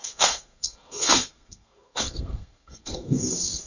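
A dry cloth rubbing over aluminium foil laid on a wetted table, in four swishing strokes about a second apart. The foil is being smoothed flat so that it sticks to the wet tabletop.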